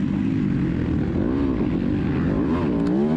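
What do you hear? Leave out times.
Yamaha motocross bike's engine revving hard, its pitch rising and falling again and again as the throttle is opened and closed through the track's turns and straights.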